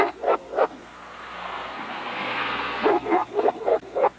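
Neapolitan Mastiff barking from inside a car: three quick barks at the start, then a run of about five barks near the end. In between, a rushing hiss swells up and cuts off as the barking resumes.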